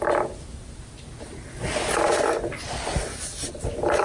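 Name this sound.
cat toy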